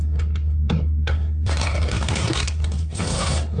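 A deck of tarot cards being shuffled by hand: two short taps, then a rapid flutter of cards lasting about a second, and a second shorter flutter near the end.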